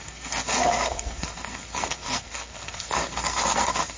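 A fork cutting through soft cake and scraping and tapping against a takeout container, with scattered small clicks and rustles.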